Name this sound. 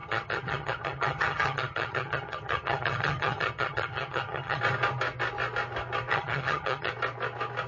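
concrete mixer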